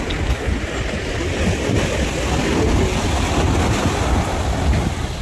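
Waves breaking and washing over a rocky shore, the surf hiss swelling midway, with wind rumbling on the microphone.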